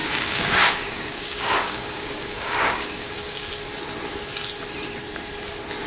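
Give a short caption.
Oiled hands pressing and shaping raw ground-beef kebab mixture around a metal chopstick.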